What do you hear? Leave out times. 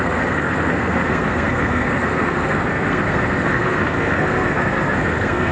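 Steady outdoor vehicle engine noise with no speech.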